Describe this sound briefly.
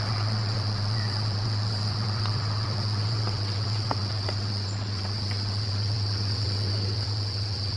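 A steady, high-pitched insect chorus, typical of late-summer crickets, runs without a break over a steady low hum. A few faint clicks sound now and then.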